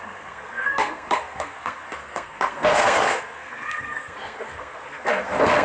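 Spoon and fork clinking against a plate of rice, with two short high calls. Two loud scraping noises, the second as a plastic chair is pushed back and he stands up.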